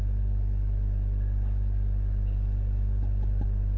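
Steady low hum with a faint hiss above it, holding the same level throughout.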